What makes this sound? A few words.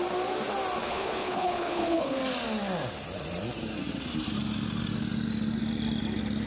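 race car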